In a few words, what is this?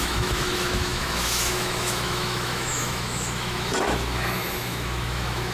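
vehicle engine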